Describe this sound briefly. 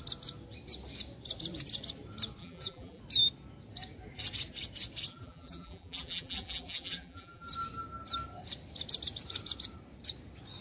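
Young kolibri ninja sunbird (konin) giving sharp high chirps and bursts of very rapid chattering 'crett-crett' notes, with short pauses between the bursts.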